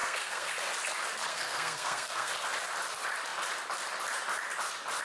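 A small seated audience applauding: dense, steady clapping of many hands.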